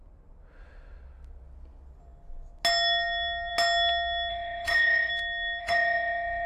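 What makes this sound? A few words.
bell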